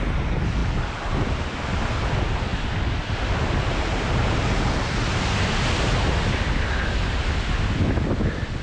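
Sea surf washing and breaking over rocks, mixed with strong wind buffeting the microphone as a low rumble. The wash swells about halfway through.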